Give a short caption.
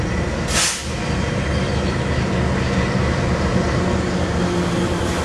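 Diesel locomotive running as it draws a passenger train into the station on the next track, its engine growing louder as it comes alongside.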